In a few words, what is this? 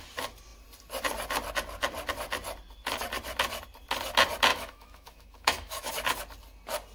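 scraping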